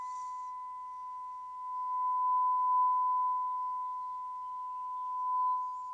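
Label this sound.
tuning fork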